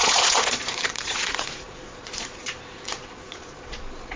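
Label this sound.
card wrapper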